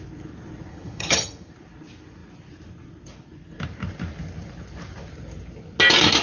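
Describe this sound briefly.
A knife cutting the ends off green bananas on a granite countertop, with a handful of short knocks and scrapes.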